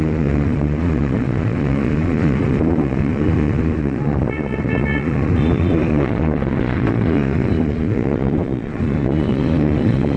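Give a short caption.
Motorcycle engine running at riding speed, its note shifting a little with the throttle, with wind buffeting the microphone.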